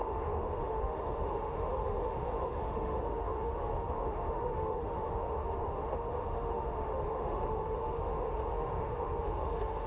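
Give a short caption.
Steady road and wind noise from a vehicle in motion.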